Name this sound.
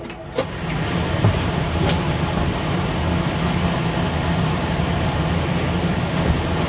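exhaust fan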